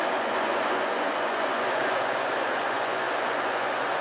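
Steady rushing roar of an aircraft in flight, jet engine and airflow noise without change or break, as heard from aboard the filming aircraft.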